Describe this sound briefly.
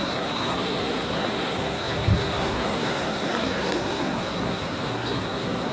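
Small garden-railway model train rolling along its track.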